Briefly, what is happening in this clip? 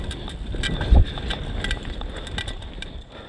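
YT Tues downhill mountain bike rattling and knocking over a rough dirt trail.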